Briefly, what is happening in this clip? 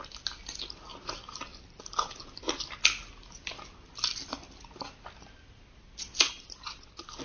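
Close-miked wet chewing and mouth smacking of eba (cassava garri) with egusi soup and goat meat, in many irregular smacks and clicks.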